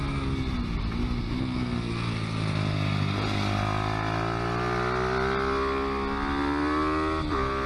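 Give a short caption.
Small motorcycle engine heard from on board, its pitch climbing under acceleration and falling off again, over and over, as the bike is ridden hard around a track.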